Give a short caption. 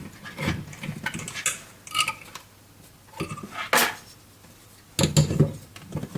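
Cardboard box and packing handled by hand while a tower CPU cooler is lifted out.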